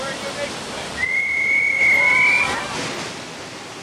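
Steady roar of a large waterfall's rushing water, with a single high whistle held for about a second and a half near the middle, rising slightly at its end.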